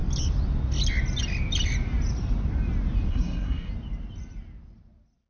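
Outdoor ambience: a steady low rumble with a few birds chirping, most of them about a half to two seconds in, all fading out about four and a half seconds in.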